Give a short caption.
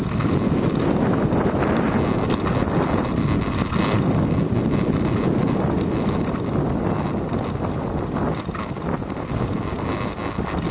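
Wind buffeting the microphone of a handlebar-mounted GoPro Hero 2 on a moving bicycle ridden into a strong wind: a loud, uneven low rumble that swells and eases.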